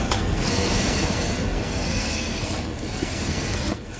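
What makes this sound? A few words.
rustling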